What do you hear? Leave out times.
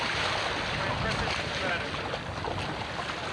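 Twin Volvo Penta 4.3-litre V6 petrol sterndrive engines of a Princess 266 Riviera running at high speed, a steady multi-tone engine note over the rush of the hull through the water.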